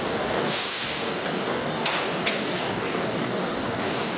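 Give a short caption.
A Budd R32 subway train rolling out of the station, with the steady loud rumble and rattle of its steel wheels on the track.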